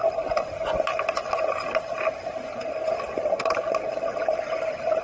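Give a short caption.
Underwater hockey sticks and puck knocking on the tiled pool floor, heard underwater as scattered sharp clicks over a steady hum.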